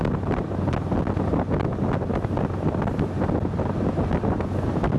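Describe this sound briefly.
Wind buffeting the microphone on a moving train, in irregular loud gusts, over the steady low hum and rumble of the train running along the track.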